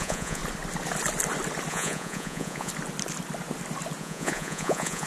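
Water sloshing and dead cattail stalks brushing and rustling as someone moves through a flooded marsh, with a scatter of small splashes and light wind on the microphone.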